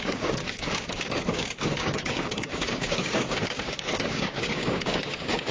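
Hail and heavy rain pelting down, a loud, dense clatter of countless small impacts over a steady rush of water.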